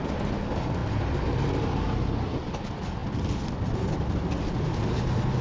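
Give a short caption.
Street traffic: vehicle engines running close by, a continuous low rumble with a steady hum that shifts in pitch a few times.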